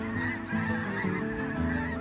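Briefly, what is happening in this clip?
A large flock of snow geese calling in a dense, continuous chorus of honks as they fly in and land on the water.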